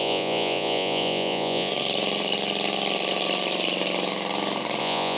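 Construction machinery engine running steadily at an even pitch, with a hiss of higher noise over it.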